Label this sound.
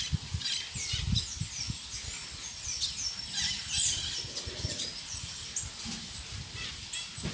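birds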